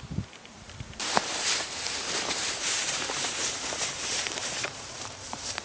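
Footsteps and rustling in dry meadow grass, a steady crackly rustle dotted with small clicks that starts abruptly about a second in.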